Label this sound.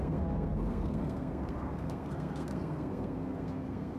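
elevator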